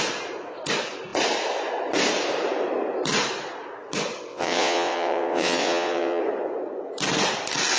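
Consumer-grade aerial fireworks going off: about ten sharp reports, roughly one a second, each trailing off in a rumbling echo. Near the end comes a denser, hissing crackle.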